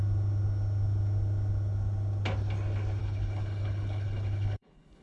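Myford Super 7B lathe running in its slowest back-gear speed, a steady motor hum with gear whine over it. There is a single click a little under halfway, and the sound cuts off suddenly near the end.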